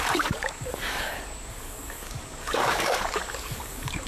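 Water splashing and sloshing as a person wades into a creek waterhole, with a short splash at the start and a louder one about three seconds in.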